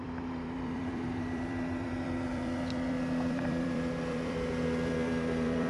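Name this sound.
boat engine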